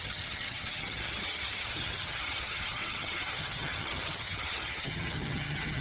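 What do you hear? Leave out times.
Chunks of raw meat sizzling in hot oil in a frying pan on a portable gas camping stove.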